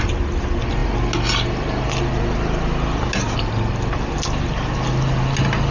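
Spoon and fork clinking and scraping against a ceramic plate while eating, with sharp irregular clinks about once a second over a low steady hum.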